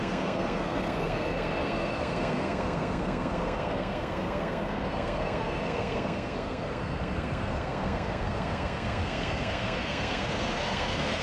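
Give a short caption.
Jet engines of a Boeing 737 airliner running at taxi power as it taxis past.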